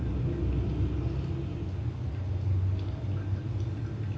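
Hot water poured in a thin, steady stream from a gooseneck kettle onto coffee grounds in a V60 paper-filter dripper, with small drips, during the final pour of the brew, over a low steady rumble.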